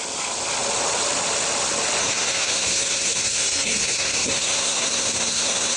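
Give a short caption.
Compressed air hissing steadily from an airbrush nozzle as it blows loose, poorly bonded clear coat flakes off a guitar's finish.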